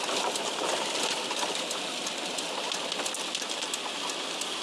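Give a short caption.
Light rain on a car's windscreen and roof, heard from inside the car: irregular drop ticks over a soft steady hiss.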